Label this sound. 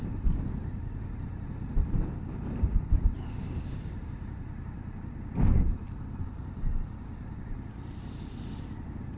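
motorcycle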